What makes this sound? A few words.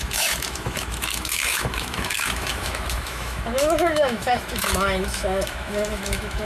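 booster pack wrapper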